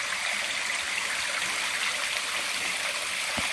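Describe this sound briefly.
Steady rushing of running water, an even hiss with no break.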